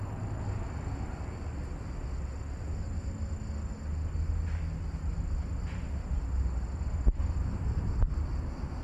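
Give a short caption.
Wind buffeting a handheld camera's microphone outdoors.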